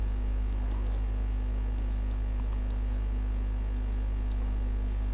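Steady electrical mains hum in the recording, with a few faint ticks scattered through it.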